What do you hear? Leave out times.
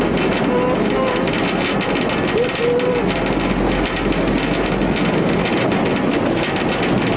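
Small mine tour train riding through a rock tunnel.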